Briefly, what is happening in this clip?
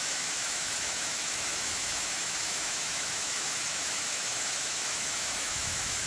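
Waterfall cascading down a rock face onto boulders and a pool.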